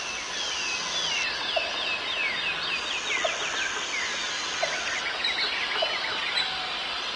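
Portable metal-cutting bandsaw cutting through steel angle, the blade squealing in quick, high, chirping glides over a steady run.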